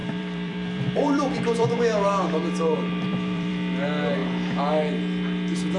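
Steady electrical hum from the band's amplified rig, a buzz with many overtones, while the electric guitar is not being played. Indistinct talking comes through it about half a second in and again near the end.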